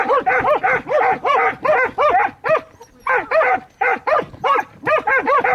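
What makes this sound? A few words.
dog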